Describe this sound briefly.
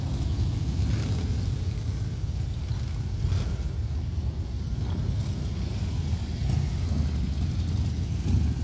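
A stream of Harley-Davidson V-twin motorcycles passing one after another at low speed, their engines making a continuous low rumble.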